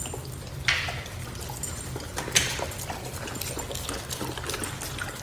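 Dogs eating wet raw food from stainless steel bowls: wet, sloppy chewing and slurping with small clicks, and two louder smacks or knocks against the bowl about one and two and a half seconds in. A steady low hum runs underneath.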